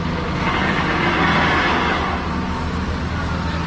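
A dump truck's engine running steadily, its tipper bed raised, with a noisy rush that swells and fades in the middle.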